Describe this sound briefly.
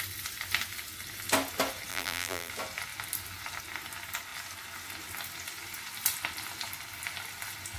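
Chopped ginger and asafoetida frying in hot ghee in a small tempering pan.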